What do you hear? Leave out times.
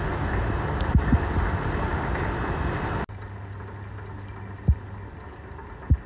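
Magnetic stirrer running with a steady low hum against lab background noise, with three short, dull low thumps.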